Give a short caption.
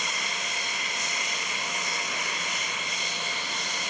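Boeing C-17 Globemaster III's four turbofan engines at high power for takeoff and climb-out: a steady jet rush with several high-pitched whine tones held at an even pitch.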